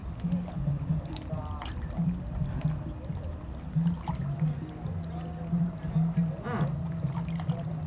Xiyu Township, Penghu County - In the fishing port
In the fishing port, Windy
Zoom H6 + Rode NT4